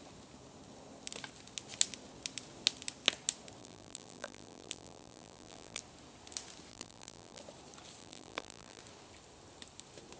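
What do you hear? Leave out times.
Wood campfire crackling, with sharp pops and snaps scattered throughout.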